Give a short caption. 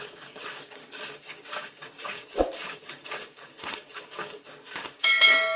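Cow being milked by hand, streams of milk squirting into a metal pail in a steady rhythm of short strokes.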